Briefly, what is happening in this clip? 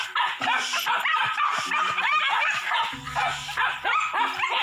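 A dog barking in fast, high-pitched yips with no break, baying at a penned wild boar, as a novice hunting dog does when first put to boar.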